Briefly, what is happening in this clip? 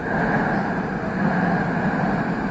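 Moscow Metro train running on the track in the station.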